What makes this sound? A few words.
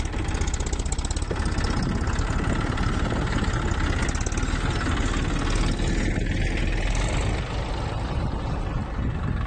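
tractor engine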